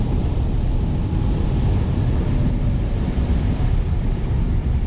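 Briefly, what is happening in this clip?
In-cabin sound of a 2005 Subaru Legacy 2.0 turbo's flat-four engine driven hard: a loud, steady, deep drone of engine and road noise, rising in pitch early on as the car accelerates.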